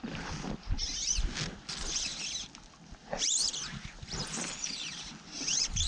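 Fly line and rod swishing through the air on repeated false casts. Short high swishes with quick sweeping pitch come about once a second, and one about halfway through is clearly the loudest.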